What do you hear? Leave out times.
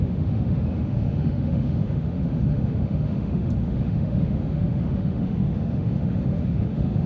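Running noise inside a JR West 700 series Rail Star Shinkansen car at speed: a steady low rumble of wheels, track and air.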